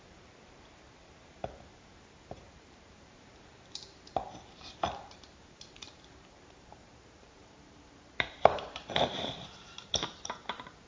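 Handling clatter of an ultralight cook pot with a metal 3D-printed heat-exchanger base and a folding wire handle: scattered light clicks and clinks, then a busier run of metallic clinks and rattling near the end.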